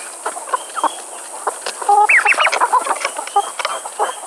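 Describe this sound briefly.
Silkie chickens clucking continuously at close range as they peck at watermelon pieces, with many quick pecking taps mixed in and a few louder bursts of clucking.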